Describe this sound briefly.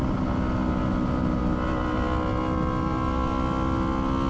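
Yamaha R3's parallel-twin engine running under way at steady revs.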